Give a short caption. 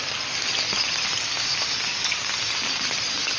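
Rain falling on standing water and wet ground: a steady hiss dense with small drop clicks.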